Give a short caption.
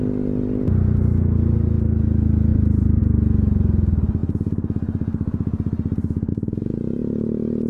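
Yamaha Zuma 125 scooter's single-cylinder engine running under the rider.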